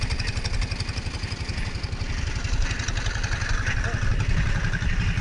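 Engine running steadily with a fast, even firing pulse, typical of the small engine of a snow machine, ATV or gas ice auger used for ice fishing.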